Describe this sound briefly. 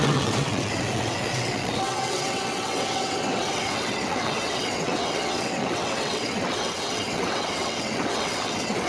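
Level crossing alarm chiming two alternating tones.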